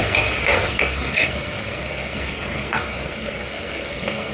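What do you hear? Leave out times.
Steel ladle scraping and clinking against the inside of an aluminium pressure cooker while onion-tomato masala is stirred, over a soft steady sizzle of the masala frying in oil.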